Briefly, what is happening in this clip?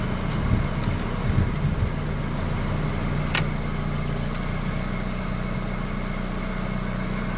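Mitsubishi Galant VR-4's turbocharged 4G63 inline-four idling steadily just after starting on a freshly rewired fuel pump relay connector; it keeps running, a sign that the pump is getting power through the new connector.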